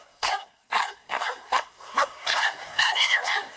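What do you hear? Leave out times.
A group of chimpanzees calling loudly.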